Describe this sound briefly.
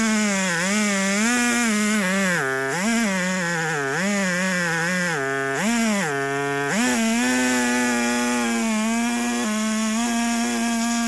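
Two-stroke chainsaw in a chainsaw mill running under load as it rips a log lengthwise.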